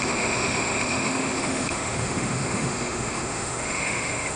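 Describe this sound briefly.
Steady trilling of insects.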